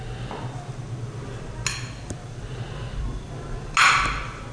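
Stainless steel dishware clinking as curd is poured from a steel bowl onto a steel plate: a light clink about one and a half seconds in and a louder clink with a short ring about three and a half seconds in.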